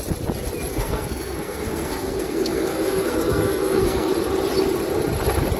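Class 455 electric multiple unit standing at the platform, its onboard equipment humming steadily, the hum swelling a little in the middle. A low, irregular rumble runs underneath.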